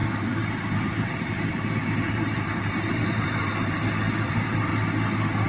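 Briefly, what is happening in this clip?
New Holland 1545 combine harvester running steadily while it cuts and threshes rice, its diesel engine and threshing machinery making a continuous low hum.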